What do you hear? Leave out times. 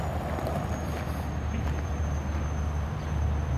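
Cummins ISM diesel of an International 8600 water truck running at low speed.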